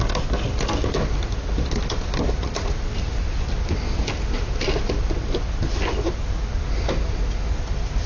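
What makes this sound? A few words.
clicks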